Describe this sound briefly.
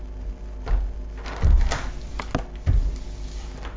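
Paper release sheet on a diamond painting canvas rustling and crinkling as it is laid back down and smoothed flat by hand, with scattered crackles and a few soft thumps on the table.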